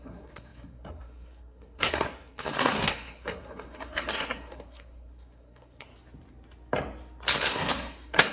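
A tarot deck being riffle-shuffled: several bursts of rapid card flutter, about one and a half and two and a half seconds in and again near the end, with quieter taps of the deck being squared in between.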